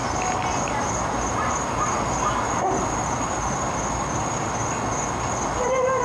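Crickets trilling steadily in a high, unbroken chorus, with a short faint call, voice-like, near the end.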